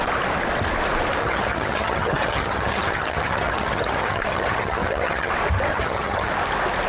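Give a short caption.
Steady rushing noise with a few faint clicks and taps scattered through it.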